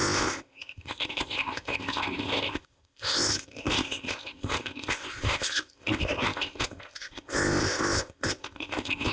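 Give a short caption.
Close-miked slurping and chewing of instant ramen noodles in spicy soup, in quick irregular bursts with short pauses between mouthfuls.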